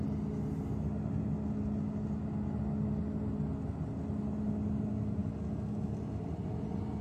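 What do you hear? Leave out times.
Self-propelled grape harvester running as it works along a vine row: a steady machine drone with a constant hum.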